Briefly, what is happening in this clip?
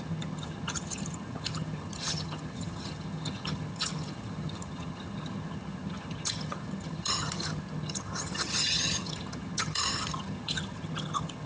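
Close-up eating sounds of a person eating vermicelli noodles: quiet chewing and slurping, with scattered sharp clicks.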